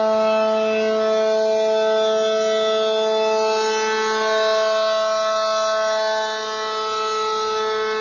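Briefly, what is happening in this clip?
ACA Allertor-125 8/12 outdoor warning siren sounding a steady alert tone: a loud, unwavering chord that swells and fades as the rotating horn sweeps past. The motor is reverse-wired, so the chopper and rotator turn the wrong way.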